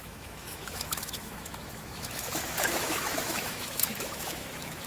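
Small waves lapping and sloshing against the shore rocks, with a short spell of scrabbling knocks about three seconds in.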